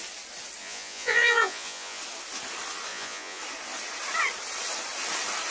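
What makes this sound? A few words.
animal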